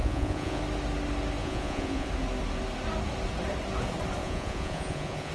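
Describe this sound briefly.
Inside a double-decker bus: a loud cabin fan runs steadily with a constant hum, under the bus's engine and transmission whine, which rises and falls in pitch as the bus picks up speed and slows.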